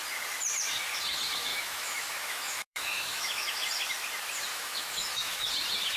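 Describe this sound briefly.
Birds calling over a steady outdoor background hiss.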